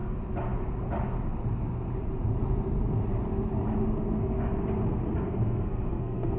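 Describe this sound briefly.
Melbourne tram running past on its tracks amid street traffic: a steady low rumble and hum.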